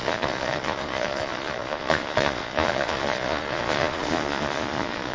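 Wooden roller coaster train rattling and clattering along its track, heard from on board, with frequent sharp knocks from the wheels and structure.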